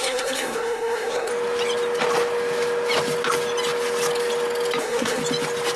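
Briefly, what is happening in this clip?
A person landing on a bed and moving under the covers.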